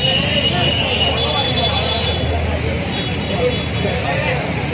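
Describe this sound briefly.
Outdoor street crowd: many voices talking and calling over each other, with high toots sounding several times. Three sharp bangs punctuate it.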